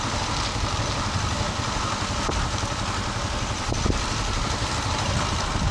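Motorbike engine running steadily at low speed, with three short sharp knocks around the middle.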